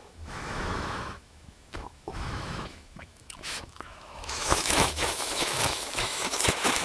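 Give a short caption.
Close-miked eating of budae-jjigae ramen noodles: chewing and short slurps.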